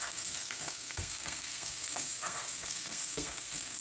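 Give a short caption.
Dried salted herring (tuyo) sizzling in hot oil in a frying pan: a steady frying hiss dotted with many sharp pops and clicks, while metal tongs turn the fish.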